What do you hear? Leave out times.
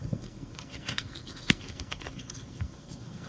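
Photo-booth print strips being taken from the delivery slot and handled: scattered paper crackles and clicks in short clusters.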